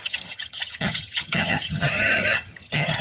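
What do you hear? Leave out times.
Restrained Vietnamese pot-bellied boar giving short grunts and squeals in separate bursts, with water splashing as it is poured over and scrubbed on its body.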